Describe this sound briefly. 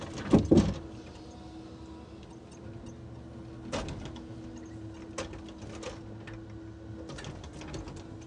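Timber truck's loader crane at work: the hydraulics run with a steady hum while the grapple handles bundles of sawn timber.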